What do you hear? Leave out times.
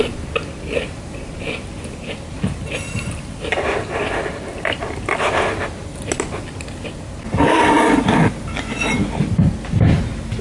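Close-up biting, crunching and chewing of a crumbly buttery cookie, with scattered small crackles and a few louder crunches.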